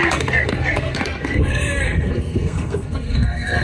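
Spectators at a baseball game shouting a drawn-out, wavering cheer, with a few sharp snaps in the first second over steady crowd and field noise.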